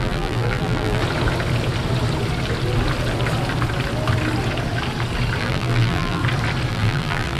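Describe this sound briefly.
Chicken pieces and green chillies deep-frying in a large pan of hot oil, sizzling with a steady, dense crackle as the wire basket is worked in and out of the oil.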